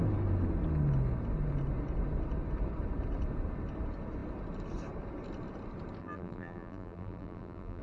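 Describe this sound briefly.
Suzuki X-90's engine heard from inside the cabin while driving, its note rising and falling with several gear changes.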